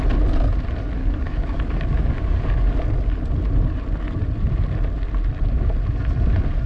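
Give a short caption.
Riding noise from an e-bike on a trail: continuous wind rumble on the microphone with tyre and drivetrain noise, and a faint steady whine from the electric motor running underneath.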